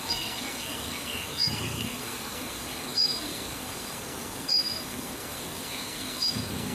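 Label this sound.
Daurian redstart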